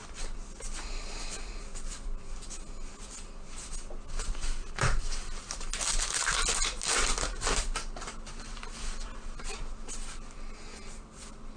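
A trading card pack wrapper being torn open and crinkled, with cards handled. There is a sharp snap about halfway through, then a loud tearing and crinkling for about a second and a half.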